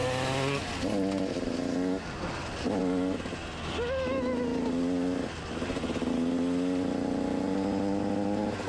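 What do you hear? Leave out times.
Dirt bike engines riding off-road, revving up and dropping back over and over as the riders work the throttle and shift.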